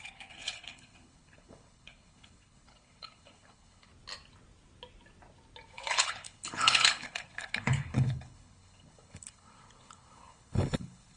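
A person drinking from a glass close to the microphone: a few loud sips and gulping swallows about five and a half to eight seconds in, with faint scattered clicks and taps before and after.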